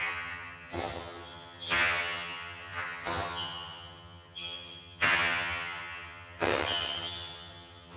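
Jai alai pelota smacking against the fronton walls and floor and into the cestas during a rally: about eight sharp hits at irregular intervals, each ringing out in a long echo in the big court. The loudest hits come about one and a half, five and six and a half seconds in. A few short high squeaks fall between hits.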